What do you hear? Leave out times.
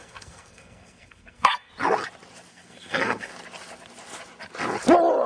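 Karelian Bear Dog puppy growling and barking in short bursts.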